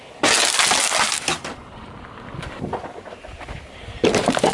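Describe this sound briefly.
Car tyre rolling over and crushing objects on asphalt.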